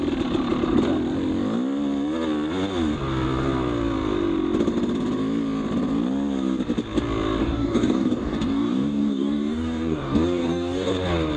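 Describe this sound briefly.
Yamaha YZ250 two-stroke dirt bike engine under way.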